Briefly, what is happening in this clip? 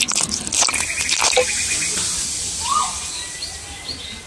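A fish splashing in a small muddy water-filled hole.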